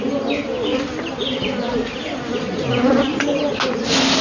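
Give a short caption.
A flying insect buzzing close by, a hum that wavers in pitch.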